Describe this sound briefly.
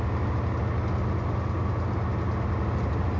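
Steady drone of a heavy truck's engine and road noise heard from inside the cab at highway cruising speed.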